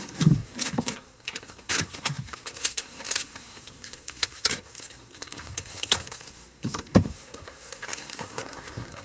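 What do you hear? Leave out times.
Foil-faced duct insulation crinkling and rustling as hands press and tuck it around a zone damper actuator, with irregular small clicks and a few dull knocks.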